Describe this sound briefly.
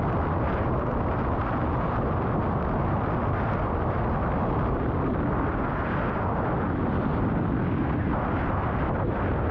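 Wind buffeting the microphone at speed, mixed with the 2003 Sea-Doo XP DI two-stroke twin running at high revs as it skims choppy water.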